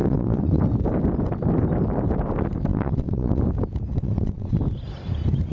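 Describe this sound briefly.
A horse's hoofbeats at the canter, with a heavy low rumble underneath.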